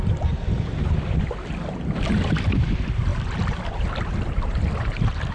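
Wind buffeting the microphone and small waves lapping against a kayak hull on open sea, with a few light ticks.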